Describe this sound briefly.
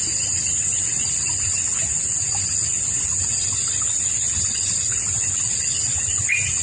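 Steady high-pitched drone of insects in swamp vegetation.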